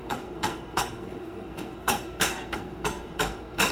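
Metal parts of a motorcycle's rear axle and chain adjuster block clinking and knocking under hand work: about ten sharp, irregular clicks.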